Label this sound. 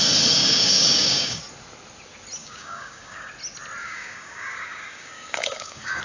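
boiling water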